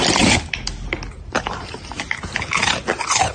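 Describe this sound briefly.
A dog chewing and crunching something small.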